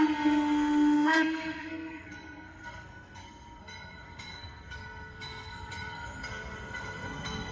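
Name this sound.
steam locomotive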